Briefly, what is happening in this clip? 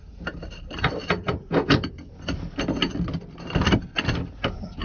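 Socket ratchet wrench clicking in irregular runs of quick clicks as it turns the nut on a boat engine mount.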